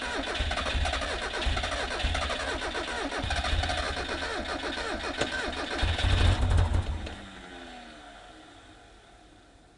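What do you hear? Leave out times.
Mazda Miata kart engine cranking on its starter, sputtering with occasional heavy firing pulses as it tries to catch.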